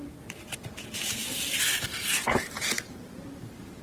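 A paper flashcard being swapped on a wooden table: a few light clicks, then card sliding and rustling against the wood for about two seconds, with one sharp tap about two and a half seconds in as the next card is set down.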